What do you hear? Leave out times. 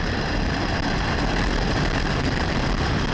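Freight train boxcars rolling past at speed: steel wheels running on the rails, loud and steady throughout.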